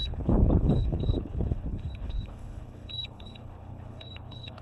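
DJI drone remote controller beeping in short double beeps about once a second, its return-to-home alert while the DJI Mini 2 SE flies back. A low rumble on the microphone covers the first two seconds, then only a faint steady hum remains under the beeps.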